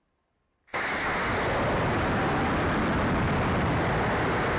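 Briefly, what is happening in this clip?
Rocket launch heard through the tiny microphone of a keychain camera strapped to a homemade model rocket.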